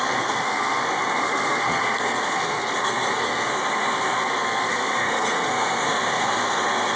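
Steady, even running noise of an inclined funicular tram car travelling along its track, with no knocks or changes in pitch.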